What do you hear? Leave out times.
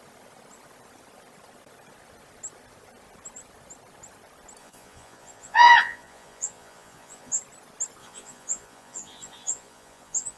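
Wolf whining.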